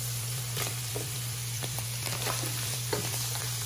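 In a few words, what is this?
frying food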